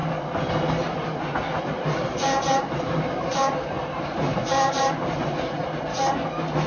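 Trolley car's air whistle sounding a series of about six toots, some short and some held about half a second, over the steady running and rail noise of the 1926 Brill interurban car.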